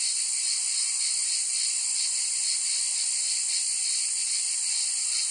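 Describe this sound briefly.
Cicadas singing in a dense, steady chorus: a high, fast-pulsing buzz.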